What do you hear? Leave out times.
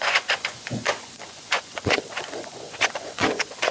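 Layers of a cheap Dollar Tree 3x3 puzzle cube being turned quickly by hand in a scramble: a run of irregular plastic clicks and scrapes, with a rough, sandy grind to the turning.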